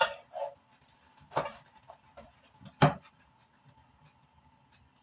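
A few short, sharp taps and knocks, spaced about a second and a half apart, as hands work a sheet of dough on a granite worktop, over a faint steady hum.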